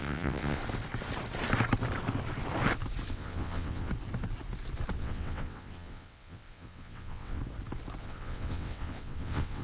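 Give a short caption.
Mountain bike ridden down a rough trail, heard from a camera mounted on the rider: wind buffeting the microphone with tyres rolling over rocky ground and the bike rattling, with many small knocks throughout.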